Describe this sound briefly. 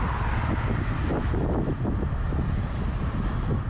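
Wind buffeting the microphone of a helmet-mounted camera on a moving bicycle, a steady loud rumble with road and tyre noise, broken by a few faint clicks.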